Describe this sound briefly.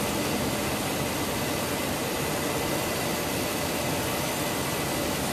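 Steady cockpit noise of a KC-135 Stratotanker landing.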